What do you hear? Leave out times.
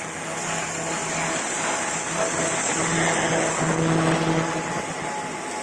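Galvo fiber laser marking machine cutting through thin metal sheet: a steady buzzing hum with a high hiss, growing louder in stretches as the beam works along the cut.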